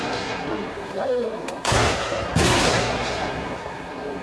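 Aerial fireworks shells bursting overhead: two loud booms about two seconds in, less than a second apart, each trailing off in a long echo, and another bang right at the end.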